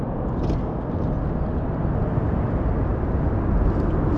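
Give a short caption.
Steady outdoor wind and water noise, slowly getting louder.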